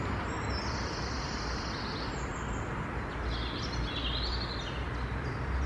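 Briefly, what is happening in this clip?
Steady rush of road traffic from a nearby dual carriageway.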